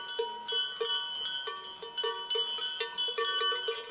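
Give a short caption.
Several cowbells worn by livestock, ringing irregularly and without pause, their different tones overlapping.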